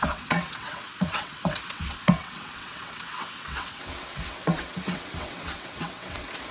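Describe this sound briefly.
Wooden spatula stirring and scraping diced vegetables and flour around a nonstick frying pan, with irregular light knocks against the pan over a faint sizzle of flour cooking in oil for a roux.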